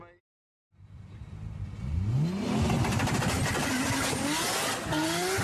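Tuned Nissan Silvia S15 accelerating hard, engine pitch climbing several times as it revs up through the gears. It fades in after about a second of silence.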